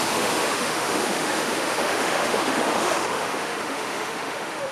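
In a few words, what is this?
waves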